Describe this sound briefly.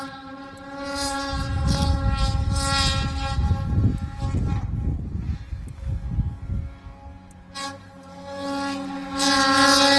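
Snowmobile engine revving hard in repeated long bursts, its high droning note swelling and fading.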